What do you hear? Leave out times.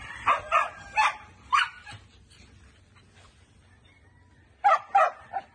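Dog barking.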